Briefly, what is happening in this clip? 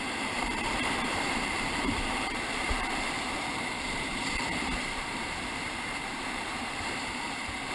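Whitewater rapid rushing and splashing around a raft running through it.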